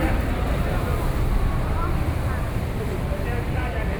Xinshi St., Taipei City - soundwalk
Traffic Noise, The night bazaar, Binaural recordings, Sony PCM D50 + Soundman OKM II